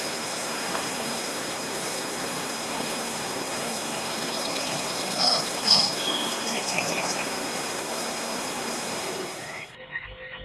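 Creek water flowing steadily, with a songbird giving a few short high trills and whistled notes about halfway through. Near the end the water gives way to a chorus of frogs croaking in quick repeated calls.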